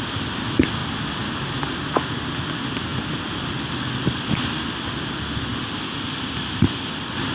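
A handful of sharp, isolated clicks from someone working a computer, spaced irregularly, the loudest about four and a half seconds in, over a steady hiss of room and microphone noise.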